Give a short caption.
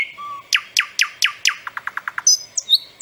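A nightingale singing.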